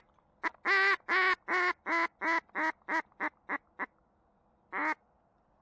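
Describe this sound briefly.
Duck call blown by a hunter to draw in incoming ducks, loud and close. Two single quacks come first.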